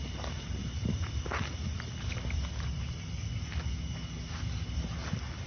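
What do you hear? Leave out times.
Footsteps and rustling through dry brush and grass.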